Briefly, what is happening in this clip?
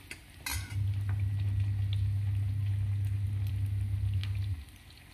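Stovetop cooking.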